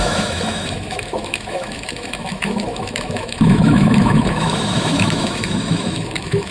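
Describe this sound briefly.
Underwater sound through a camera housing.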